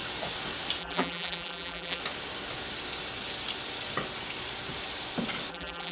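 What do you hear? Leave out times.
Egg-battered morel mushrooms shallow-frying in hot oil in a skillet: a steady sizzle with a few sharp ticks and pops scattered through it.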